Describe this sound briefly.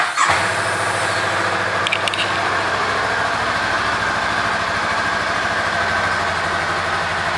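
2019 Honda Rebel 500's 471 cc parallel-twin engine is started after a single click.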